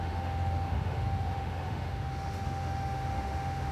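Steady low drone of greenhouse climate-control fans running, with a constant thin whine above it.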